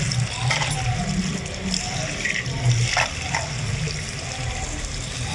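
Tap water running onto chopped spinach in a plastic colander as a hand turns the leaves to wash them, with a few brief splashes.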